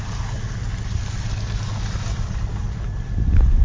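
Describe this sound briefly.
Fishing boat's engine and hydraulic pot hauler running steadily while a crab pot line is hauled up, a low drone.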